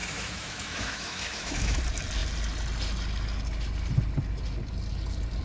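Ford Focus Mk3 1.6 TDCi four-cylinder diesel engine starting from cold, catching about one and a half seconds in and settling into a steady idle, heard from inside the cabin.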